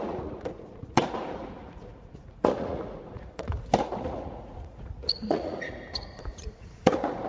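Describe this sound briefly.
Soft tennis rally on an indoor court.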